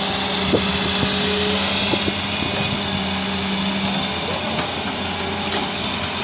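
Diesel engines of an excavator and farm tractors running steadily while the excavator loads soil into a tractor trailer, with a couple of brief knocks about a second in and near the end.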